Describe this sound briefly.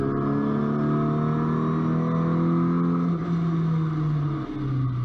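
Car engine heard on board at full throttle on a race track.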